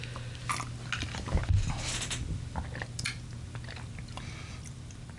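A person sipping a cocktail from a glass and tasting it: faint mouth and swallowing sounds, with a few small clicks and a soft knock.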